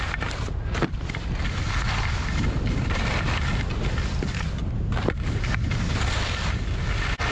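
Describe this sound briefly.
Wind buffeting a GoPro Hero8's microphone during a fast ski descent, with skis hissing and scraping over packed snow in surges as they turn.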